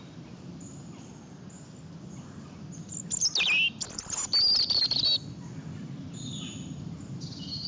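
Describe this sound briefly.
European robin singing.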